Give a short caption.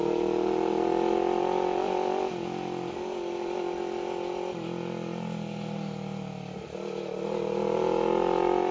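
Honda CBR250RR's parallel-twin engine through an R9 GP stainless-steel aftermarket exhaust while riding: the engine note rises and falls again and again as the bike accelerates, shifts and rolls off the throttle.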